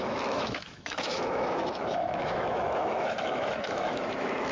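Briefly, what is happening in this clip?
Skateboard wheels rolling steadily over rough pavement.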